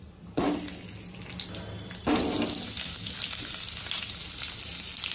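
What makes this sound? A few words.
frying onions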